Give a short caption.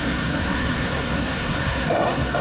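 Electric Atlas humanoid robot working, a steady hiss with a faint motor whine, broken by a few clunks and knocks as the engine cover it handles meets the metal storage rack.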